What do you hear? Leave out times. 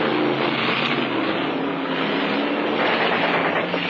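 A river patrol boat's engines running at speed.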